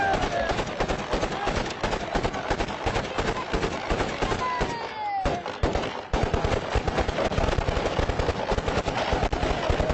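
Heavy celebratory gunfire: many rifles fired into the air at once, the shots and bursts overlapping in a continuous crackle, with men's voices shouting over it.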